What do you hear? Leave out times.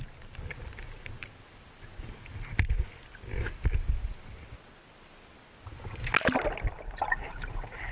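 Sea water splashing, sloshing and gurgling around a Greenland skin-on-frame kayak as it is capsized and rolled back upright.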